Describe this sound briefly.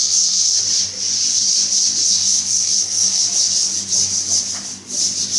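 A duster wiping chalk off a blackboard in quick, repeated back-and-forth strokes, giving a scratchy rubbing hiss that pulses with each stroke.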